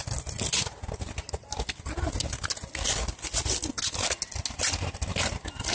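Footsteps of someone walking on a concrete sidewalk, irregular clicking scuffs over a low rumble.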